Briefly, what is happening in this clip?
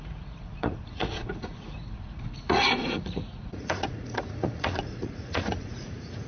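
A large kitchen knife dicing an apple on a cutting board.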